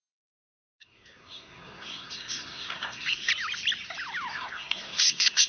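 A group of budgerigars chattering: quick falling chirps and warbles that fade in after about a second of silence, with a burst of loud, harsh squawks near the end.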